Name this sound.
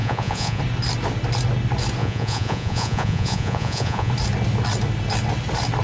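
ratchet wrench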